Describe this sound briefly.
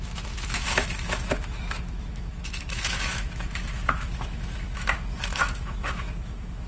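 Crisp baked phyllo layers of baklava crunching and crackling as a flat metal cutter is pressed down through them, in irregular crunches with scattered sharp clicks.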